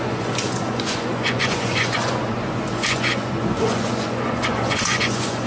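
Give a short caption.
Gloved hands handling pieces of seasoned raw sturgeon.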